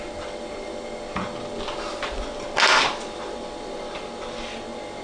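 A few light knocks and handling sounds on a kitchen counter, with one louder clatter about two and a half seconds in.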